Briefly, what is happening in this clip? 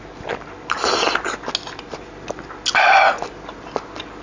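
A person eating dry curry and rice: chewing, with many sharp clicks of chopsticks against the bowls.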